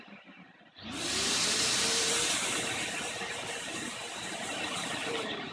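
A Mirka Ceros electric random-orbital sander is switched on about half a second in, its whine rising quickly to a steady pitch. A Kärcher wet-and-dry vacuum cleaner starts automatically at the same moment and runs with a loud rushing noise. Near the end the sander is switched off and its whine falls as it winds down, while the vacuum noise fades with it.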